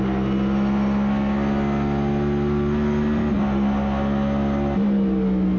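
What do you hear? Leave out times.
A NASCAR Cup Series race car's V8, recorded from inside the car at racing speed.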